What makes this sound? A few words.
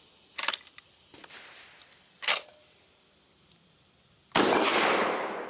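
shotgun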